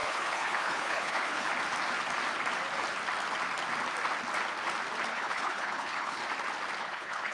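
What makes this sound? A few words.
applause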